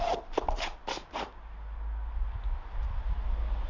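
A few sharp clicks of high heels stepping on icy brick paving in the first second and a half, then a quieter steady low rumble.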